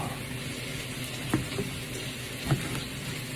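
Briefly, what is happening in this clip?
Onions and garlic sizzling steadily in a pot on low heat, with an occasional sharp tap of a chef's knife striking the cutting board as beef is cut into cubes.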